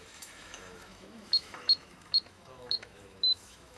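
Handheld card payment terminal beeping as its keys are pressed: five short high beeps about half a second apart, the last one a little longer.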